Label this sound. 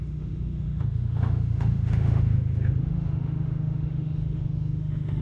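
engine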